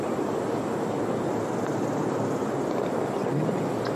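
Steady, faint outdoor background hiss of an open golf course, with a single faint click about two seconds in.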